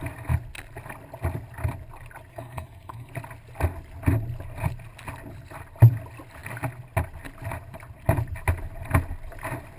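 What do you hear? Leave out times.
Water splashing and slapping against the nose of a stand-up paddleboard as it is paddled along, with irregular short thumps.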